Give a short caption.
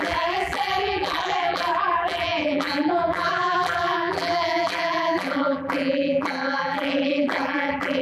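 A group of women singing a Hindu devotional bhajan together, keeping time with steady hand claps.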